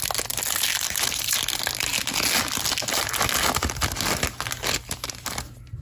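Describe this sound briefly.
Foil wrapper of a Topps Opening Day baseball card pack being torn open and crinkled by hand.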